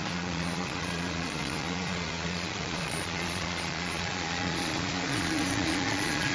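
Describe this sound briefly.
Steady mechanical hum of a plastic-extrusion cooling water tank running, its circulation pump going and water pouring into the tank.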